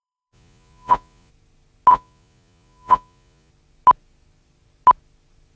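Six short, identical mid-pitched beeps, one each second, starting about a second in: the countdown pips of a broadcast tape's leader before the programme starts.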